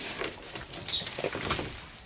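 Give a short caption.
A large sheet lid being lifted off a raised bed and propped up with a wooden board.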